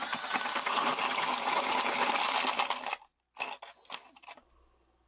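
Power drill boring a hole through plywood for about three seconds, then stopping; the bit breaks through and splinters the plywood on the far side. A few short clicks and knocks follow.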